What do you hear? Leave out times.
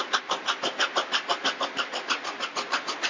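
Exhaust of steam locomotive 7470, a 1921 Grand Trunk-built 0-6-0 switcher, working hard.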